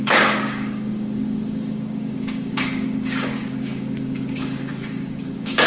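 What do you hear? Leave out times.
Knife cutting fruit on a board.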